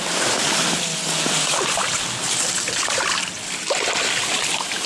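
Water splashing several times as a hooked chub is brought into a landing net, over a steady rustle of reed stems brushing against the microphone.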